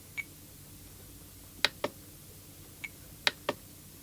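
About six soft, unevenly spaced clicks from the RadioMaster Boxer transmitter's scroll wheel and buttons as a menu value is stepped. Two of them come with a short high beep from the radio.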